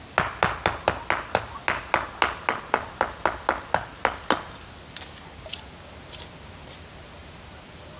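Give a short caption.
Wooden mallet striking a carving gouge into a split log.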